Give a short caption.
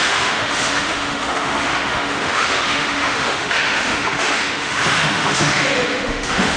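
Ice hockey play heard from the stands: skates scraping and carving the ice, with sticks and puck knocking and clacking against each other and the boards. Spectators' voices call out now and then over a steady low hum in the rink.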